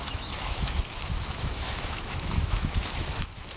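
Footsteps walking through grass: irregular low thuds under a steady rustling hiss.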